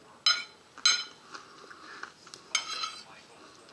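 Metal fork clinking against a dinner plate while food is picked up: three sharp, ringing clinks, two about half a second apart and a third a little later.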